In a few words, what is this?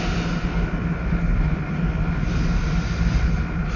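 breathing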